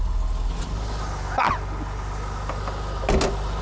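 BMW E21 323i's 2.3-litre straight-six with K-Jetronic injection idling steadily just after a cold start in near-freezing weather, on a newly working cold start injector. A short sharp sound comes about one and a half seconds in, and the driver's door is shut about three seconds in.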